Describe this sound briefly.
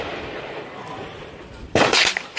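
Gunshots on an outdoor firing range.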